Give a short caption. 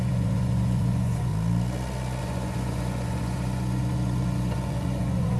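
2002 Bobcat T190 track loader's Kubota four-cylinder turbo diesel engine running steadily at working speed. Its note sags briefly several times as the machine works at the gravel pile.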